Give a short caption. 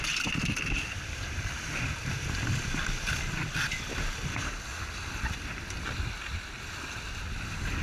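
Water rushing and hissing past a Prindle 18.2 catamaran's hull under sail, with wind buffeting the microphone.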